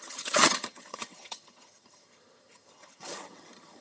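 Foil wrapper of a trading card pack being torn open and crinkled by hand, in a crackly burst that is loudest about half a second in and dies away after a second and a half. A brief soft rustle follows about three seconds in.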